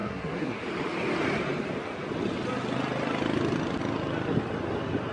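Riding on a motor vehicle along a road: the engine running under a steady rush of wind on the microphone, cutting off abruptly near the end.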